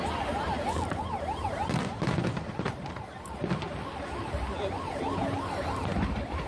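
A 119 ambulance siren wails rapidly up and down, about three cycles a second. Fireworks bang several times over it, loudest about two seconds in.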